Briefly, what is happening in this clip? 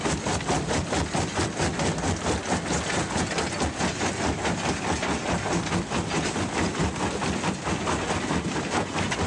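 Fintec 1107 jaw crusher running under load, crushing limestone: a loud, steady machine din with a rapid, even pulsing beat throughout.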